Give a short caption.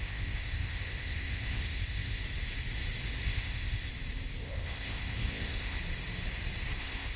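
Steady road and wind noise from a Porsche 968 at speed, a constant heavy rumble.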